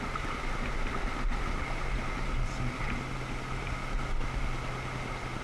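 Steady rushing of fast, broken river water over rocks, with a couple of brief low bumps on the microphone.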